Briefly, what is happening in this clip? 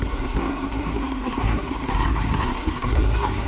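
Wind buffeting the microphone of a camera carried on a fast downhill mountain-bike ride, with a steady low rumble and rattles and knocks from the bike bouncing over the rough dirt trail.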